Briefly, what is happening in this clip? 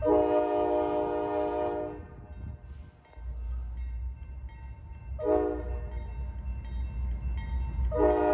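GE AC44CW diesel freight locomotives rumbling past at close range.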